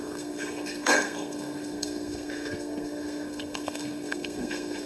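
Cutlery on a dinner plate while eating: one sharp clink about a second in, then faint chewing and small scattered clicks over a steady low hum.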